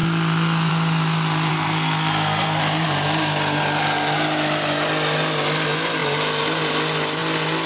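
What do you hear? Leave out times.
Caterpillar diesel engine of a pulling semi truck at full throttle under the sled's load: a steady deep drone.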